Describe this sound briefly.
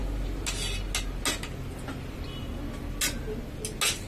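Forks and a spoon clinking and scraping against china plates and a metal serving tray during a meal: scattered separate clinks.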